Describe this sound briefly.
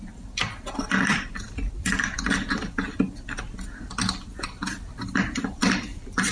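Cat working a wooden puzzle toy: light irregular clicks and knocks of the wooden covers and sliders.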